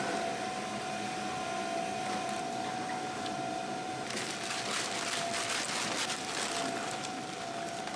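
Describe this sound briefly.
Steady hum of factory machinery with a few constant tones.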